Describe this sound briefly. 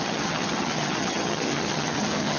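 Heavy rain falling steadily on a wet street, a constant hiss, with a low hum coming and going underneath.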